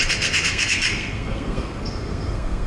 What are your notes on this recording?
A little quarrel between Crows and Magpies.